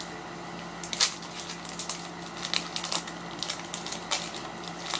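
Foil wrapper of a Pokémon card booster pack crinkling and tearing as it is pulled open by hand, in scattered crackles, the sharpest about a second in.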